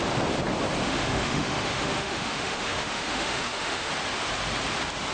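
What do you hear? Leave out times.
Heavy rain pouring steadily onto trees, leaves and ground, a dense even hiss.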